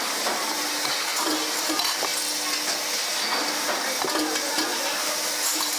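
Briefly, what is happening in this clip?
Riveting machine at work on stainless steel pot lids: a machine hum that comes and goes under constant clinking and clattering of stainless metal parts.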